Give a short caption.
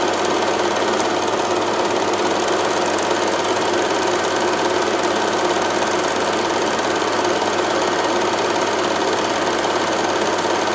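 Steady mechanical hum from a running motor, several fixed tones at an unchanging speed.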